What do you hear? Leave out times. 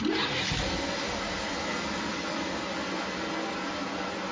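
A single knock.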